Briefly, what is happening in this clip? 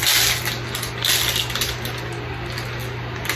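Scattered small crinkles and clicks of a foil snack wrapper being handled while a biscuit cake is eaten, over a steady low hum.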